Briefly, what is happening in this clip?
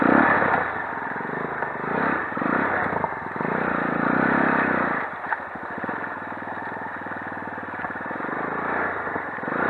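Shineray 250 quad ATV engine revving up and falling back again and again as it is ridden hard over rough ground. The chassis clatters and knocks over the bumps.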